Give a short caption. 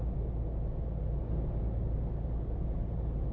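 Scania P410 car-carrier truck driving at a steady pace, heard from inside the cab: a constant low engine drone with road and tyre noise.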